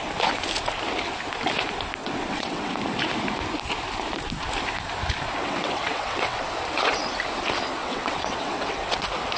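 Irregular sharp clicks and crunches at close range on grass and river cobbles, from a water buffalo calf cropping grass and from hooves and footsteps on the stones, over light outdoor ambience. One louder crack about seven seconds in.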